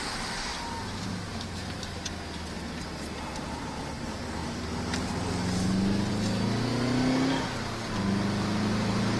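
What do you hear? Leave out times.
The turbocharged flat-four engine of a 1998 Subaru Impreza WRX STi, heard from inside the cabin under way, over steady road noise.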